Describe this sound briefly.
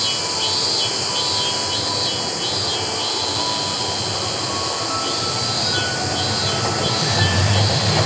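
Ambient soundscape: insect-like chirping over a steady high hiss, with a few faint held notes.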